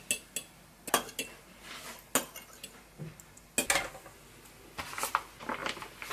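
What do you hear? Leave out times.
Glass and ceramic kitchen bowls and a utensil clinking and knocking against each other and the counter while dough ingredients are combined.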